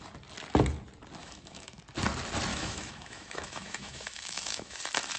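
Bubble wrap and thin plastic packaging crinkling and rustling as they are handled and unwrapped. It gets busier partway through, with a sharp crackle about half a second in and a louder one near the end.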